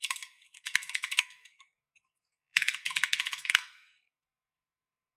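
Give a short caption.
Fast typing on a Corsair Strafe RGB mechanical keyboard with clicky Cherry MX Blue switches.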